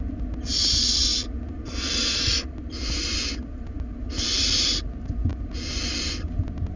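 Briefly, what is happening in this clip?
Barn owl nestlings hissing.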